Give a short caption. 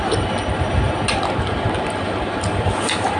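Mouth-close eating sounds of chewing spicy chicken feet curry with rice: scattered short sharp clicks and smacks, a dozen or so irregularly spaced, over a steady background hiss.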